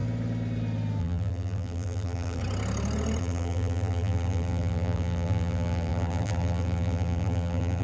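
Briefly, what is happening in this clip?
Straight-piped Oliver 770 six-cylinder tractor engine.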